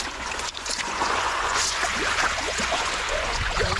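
Small waves washing onto a pebble beach, with wind rumbling on the microphone and stones crunching underfoot.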